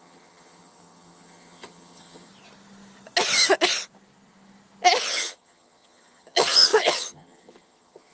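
A person coughing three times in short bursts, each about half a second long and a second or so apart.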